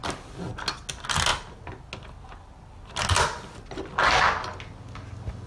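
A front door's deadbolt and knob clicking and clunking as the door is unlocked and opened, with a sharp knock about three seconds in, the loudest sound, and a short swish just after it.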